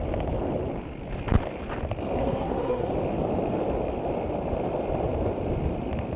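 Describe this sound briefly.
Mountain bike riding along a dirt trail: a steady rolling rush of tyres on dirt, broken by frequent sharp clicks and knocks as the bike rattles over bumps.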